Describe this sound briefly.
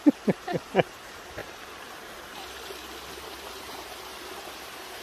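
Small forest waterfall spilling into a pool, a steady rush of running water.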